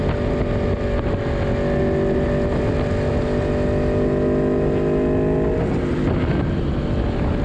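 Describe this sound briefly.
Onboard sound of a litre-class four-cylinder naked motorcycle lapping a race track.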